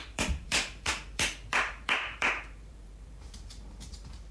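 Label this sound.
hand clapping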